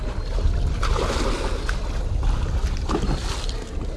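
Wind rumbling on the microphone aboard a small trolling boat, with a few light clicks and rustles as the landing net and fishing tackle are handled.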